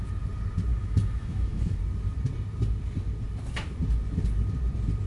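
Sleeper-class railway coach running along the track, heard from inside: a low, steady rumble with faint clicks now and then and one sharper click about four seconds in, over a faint steady whine.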